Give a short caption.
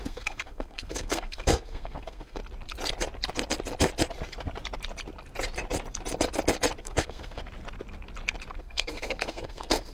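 Close-miked eating: whole baby bok choy stalks slick with chili oil slurped into the mouth and crunched, with wet smacking and many sharp crisp clicks in irregular bursts.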